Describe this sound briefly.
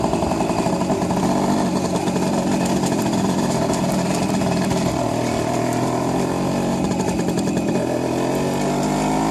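A Jawa Mustang moped's small two-stroke single-cylinder engine running under way as it is ridden.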